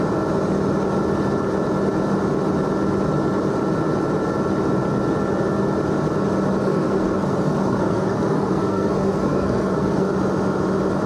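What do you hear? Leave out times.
Aeroprakt A22LS ultralight's engine and propeller running steadily in flight, heard from inside the cabin, with a constant tone and no change in power.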